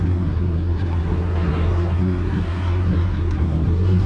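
Yamaha VX Cruiser HO WaveRunner's four-stroke engine running at a steady pace, a constant low drone that neither rises nor falls.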